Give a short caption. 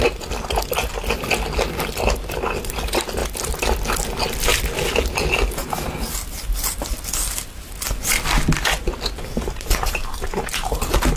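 Close-miked chewing of cooked octopus tentacle: a dense run of quick mouth clicks and smacks.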